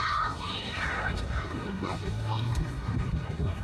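Children's voices: a child shouts two high, arching calls in the first second, followed by scattered, fainter chatter.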